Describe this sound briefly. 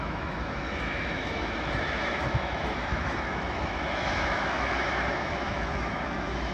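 Steady jet-engine noise of a twin-engine wide-body airliner, an Airbus A330, taxiing at low power: an even, continuous rushing sound.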